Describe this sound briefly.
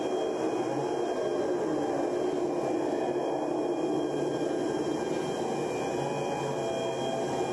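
Loud, steady, dense mechanical-sounding drone from a composed soundscape.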